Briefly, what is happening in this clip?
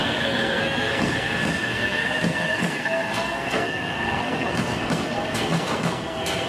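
JR West 227 series electric train moving along the platform track, its wheels clicking irregularly over rail joints and points.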